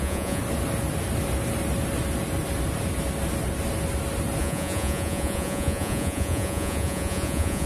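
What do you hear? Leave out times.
Steady rumble of a boat's engine with wind and water noise, and a faint steady hum running through it.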